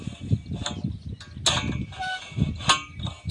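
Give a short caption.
A hand-worked wooden tripod lever hoist and its chain, used on borewell pump pipes, clanking and creaking with irregular metal clinks.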